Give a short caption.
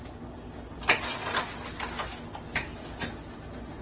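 Kitchen knife slicing sausage into rounds on a plastic cutting board.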